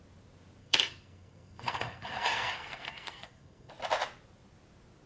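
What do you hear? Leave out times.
Plastic building bricks and Technic parts of a LEGO-style clone set being handled and pressed together: intermittent clicks and short rattles as pieces are picked out and fitted, with a few sharper snaps among them.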